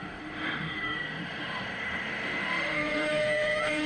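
Electric motor and propeller of a Durafly Brewster Buffalo RC warbird, a faint steady whine from a distance, slowly getting louder as the plane comes closer.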